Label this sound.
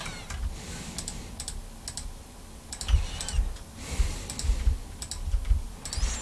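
mouse clicks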